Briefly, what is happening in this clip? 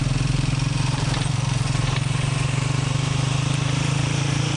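Motorcycle engine of a Philippine tricycle (motorcycle with sidecar) running steadily under way.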